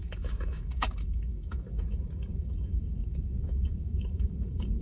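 A person chewing a mouthful of burger with closed lips, small soft clicks of the mouth and one sharper click about a second in, over a steady low hum.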